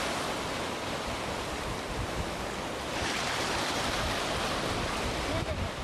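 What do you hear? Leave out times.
Ocean surf: two waves break and wash past.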